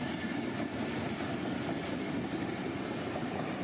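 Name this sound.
train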